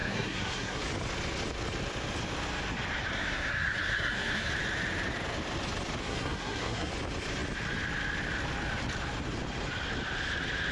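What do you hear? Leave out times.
Racing kart's 390cc single-cylinder four-stroke engine (Sodi SR4 with Honda GX390) under race load, its note rising and falling over and over as it accelerates out of corners and eases off into them, over a constant rushing noise.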